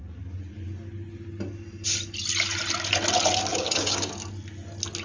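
Soaked chickpeas and their soaking water poured from a steel pot into a pressure cooker: a single knock of the pot, then about two seconds of splashing pour that tails off.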